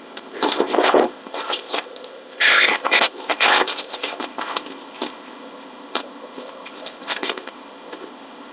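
Handling noises at a workbench as leather straps are fitted: rustling and light knocks in two short bursts, about half a second in and again around two and a half to three and a half seconds in, then a few faint clicks. A faint steady electrical hum runs underneath.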